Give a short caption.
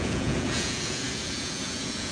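Van de Wiele CRT 83 carpet weaving loom running at full speed with a fast, regular clatter of strokes.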